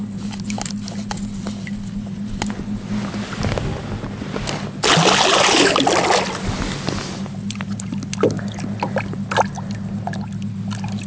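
A loud splash of water about five seconds in, lasting about a second, over a steady low hum that stops near the end, with scattered small clicks.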